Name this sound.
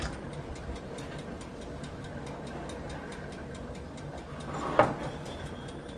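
mug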